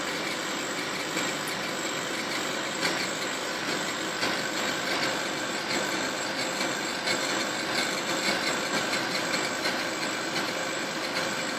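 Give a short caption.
Laser engraving machine running while it engraves a glass on its rotary attachment: a steady mechanical whir and hum that keeps an even level throughout.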